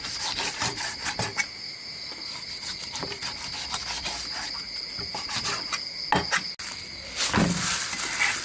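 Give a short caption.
A cleaver slicing raw pork on a wooden chopping block.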